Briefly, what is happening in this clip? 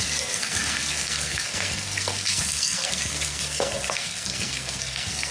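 Cooking oil sizzling gently in a wok with a piece of shrimp paste frying in it, with small clicks and a metal skimmer clinking against the wok.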